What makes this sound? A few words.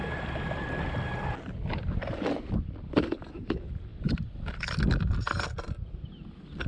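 fishing reel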